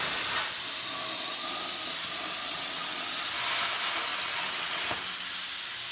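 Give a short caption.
Homemade plasma cutter cutting a circle in steel sheet.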